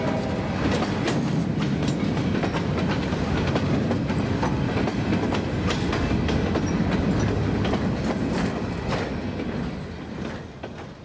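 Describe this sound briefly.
Freight train of open-top hopper cars rolling past, steel wheels clicking over rail joints over a steady rumble.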